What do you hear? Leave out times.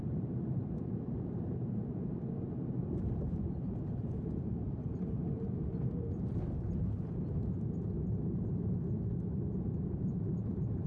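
Airbus A330-300 airliner heard from inside the cabin during landing: a steady, loud rumble of engines and rushing air.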